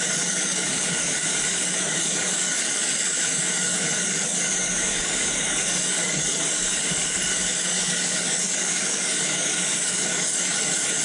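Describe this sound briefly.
Gravity-feed spray gun hissing steadily as it sprays white direct-gloss paint onto a car panel, in a spray booth.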